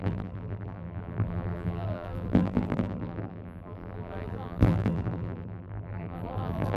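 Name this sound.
fireworks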